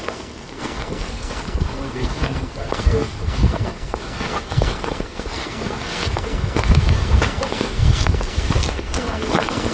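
Footsteps crunching and scuffing on dry, stony dirt in an uneven walking pace, with a sharper scuff about two and a half seconds in and another near the end.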